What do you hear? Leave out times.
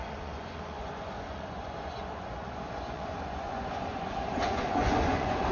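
SEPTA Market-Frankford Line train of M-4 subway-elevated cars running along the elevated track.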